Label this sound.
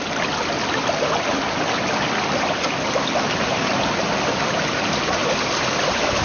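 stream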